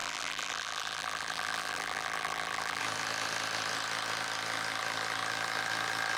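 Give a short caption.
DeWalt 12V Xtreme compact impact driver hammering steadily without let-up as it drives a long screw down into a wooden log.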